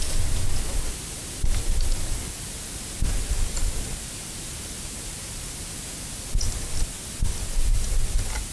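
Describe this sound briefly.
Scattered clicks and light knocks of a screwdriver working screws out of a laptop's bottom case.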